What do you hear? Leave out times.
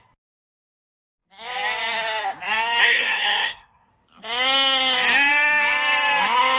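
Goat bleating, heard in two matching rounds.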